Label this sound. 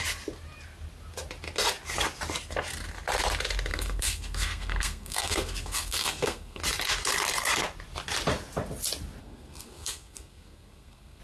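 sticker sheet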